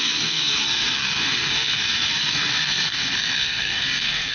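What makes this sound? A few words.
dirt bikes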